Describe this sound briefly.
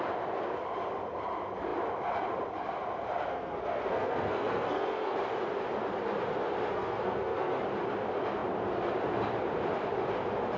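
Interior noise of a London Underground Central line 1992 stock train running at speed: a loud, steady rumble of wheels on rail and traction equipment.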